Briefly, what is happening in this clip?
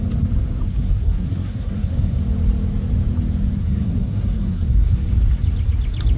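Wind buffeting the microphone in gusts, a low rumble that swells and dips throughout.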